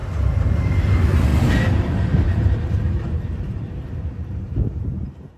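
Loud low rumble and rushing road noise of a moving vehicle on an unpaved road, fading out just before the end.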